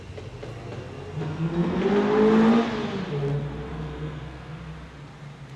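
A car driving past: its engine and road noise swell to a peak about one and a half to two and a half seconds in, the engine note drops in pitch as it goes by, then fades away.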